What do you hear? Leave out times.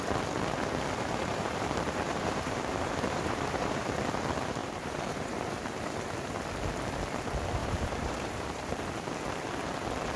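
Heavy rain falling steadily, a dense even hiss.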